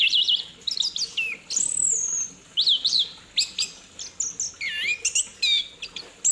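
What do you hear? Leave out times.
Caged chestnut-capped thrush (anis kembang) singing nonstop: a fast, varied stream of high whistles, chirps and quick glides, phrase after phrase with only short pauses.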